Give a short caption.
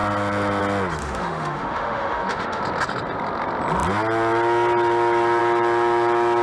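Bixler 2 RC glider's electric motor and propeller, heard from on board, whining steadily with its pitch rising and falling as the throttle changes.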